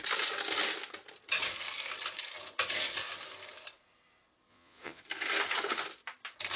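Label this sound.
ice and salt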